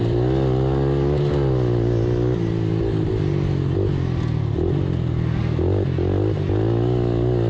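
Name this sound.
ATV engine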